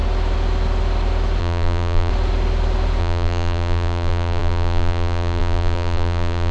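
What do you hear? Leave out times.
Diesel engine of a converted Rottne H20 winch machine running steadily.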